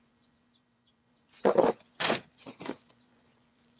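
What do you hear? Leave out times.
Workshop handling sounds: a scattered string of knocks, clicks and scrapes as parts are handled around a bucket of rust remover.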